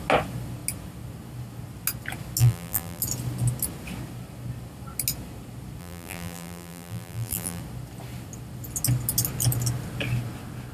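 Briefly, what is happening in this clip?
Irregular, sharp clicks of a computer mouse and keyboard key presses, some in quick runs, over a faint steady low hum.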